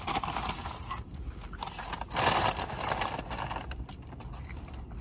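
Paper food bag rustling and crinkling as it is handled, in two bursts, over a low steady rumble.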